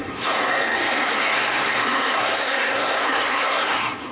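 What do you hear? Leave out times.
Electric jointer running, its cutterhead loudly planing a wooden plank in three stretches of cutting as the board is fed across, to flatten and square its face. Between passes the motor hums on its own.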